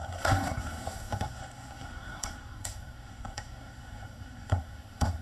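A handful of faint, sharp plastic clicks and taps from hands working on an automotive instrument cluster, setting the gauge needles back onto their shafts.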